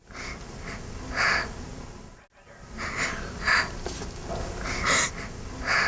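A girl crying quietly: a handful of short, breathy sobs and sniffles, about one every second.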